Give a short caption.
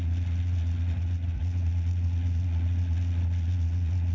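Motorcycle engine running steadily at track speed, heard from on board with wind and road noise.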